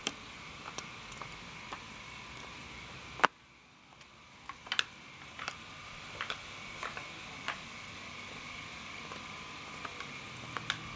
Tainan century-old wooden clogs store府城木屐百年老店 - Walking with wooden clogs
Customer walking with wooden clogs. 木屐踩踏聲